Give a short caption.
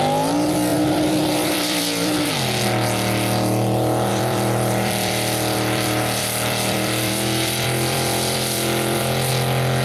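Mega truck engine run hard through deep mud.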